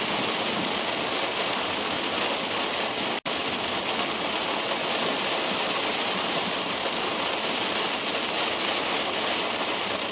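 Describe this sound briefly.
Torrential rain pelting a car windshield, a loud, steady hiss, heard from inside the car.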